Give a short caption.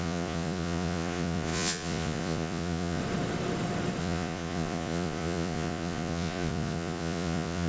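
Cabin noise aboard a Scania K280UB bus under way: its 9.3-litre five-cylinder Scania DC9 diesel and ZF Ecomat automatic gearbox running steadily, with a steady high whine over the engine and road rumble.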